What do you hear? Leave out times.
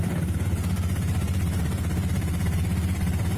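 Vehicle engine running steadily, heard from inside the moving vehicle, with a low, even drone.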